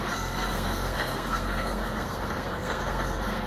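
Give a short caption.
Heavy tracked earthmoving machinery at work.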